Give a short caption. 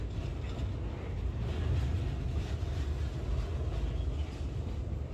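Loaded freight train's tank cars rolling past close by, their wheels clattering over the rail joints.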